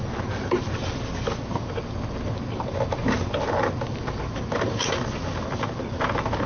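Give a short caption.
Two 2 GB DDR2 SO-DIMM memory modules being pressed by thumb into the memory slots of a mid-2007 iMac, giving a little crunching, snapping noise as they latch in place: a few sharp clicks.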